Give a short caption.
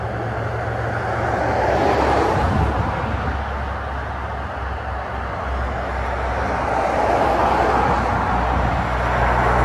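Road vehicles passing one after another, each swelling and fading, four passes in all.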